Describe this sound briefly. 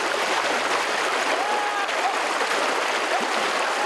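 Fast shallow river water rushing steadily over a riffle, close by, as the current runs around the legs of a wading angler.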